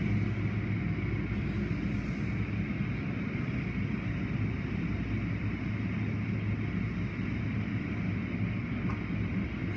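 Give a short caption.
Automatic tunnel car wash machinery running, heard from inside a car: a steady rumble and hum from the motors and turning cloth brushes, with water spraying.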